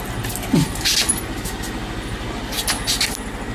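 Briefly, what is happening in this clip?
Handling noises while a dog's maggot wound is flushed: a few short scratchy clicks and hisses in small clusters, over a low steady hum.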